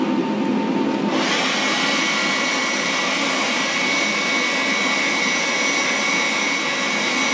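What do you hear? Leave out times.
Airbrush spray booth's extractor fan running steadily, a little bit loud.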